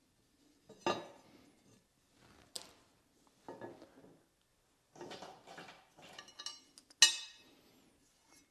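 Scattered metallic clinks and knocks from handling bolts and a bolted mounting plate at the end of a plow blade's rubber sideboard. The loudest knocks come about a second in and, sharper, about seven seconds in.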